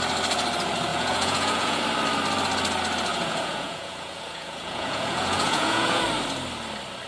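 Light dump truck's engine running at raised revs to drive the hydraulic hoist while the bed tips out a load of soil. The engine pitch rises and falls, dips, then swells again about five seconds in.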